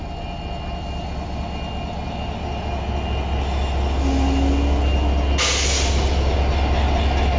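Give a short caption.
WDM3D diesel locomotive's V16 engine running with a heavy low rumble, growing louder as the locomotive comes close alongside.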